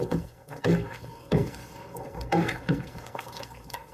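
Wooden spoon stirring browned lamb and chopped vegetables in a metal stew pot: a few short scrapes and knocks against the pot, over a faint sizzle from the cooking.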